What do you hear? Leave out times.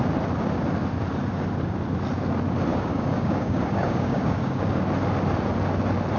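Harley-Davidson V-twin motorcycle cruising steadily at highway speed.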